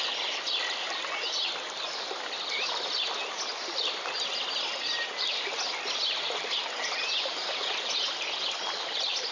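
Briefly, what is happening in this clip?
Stream water flowing and babbling steadily, with small birds chirping throughout, including a high, fast ticking call repeated in short runs.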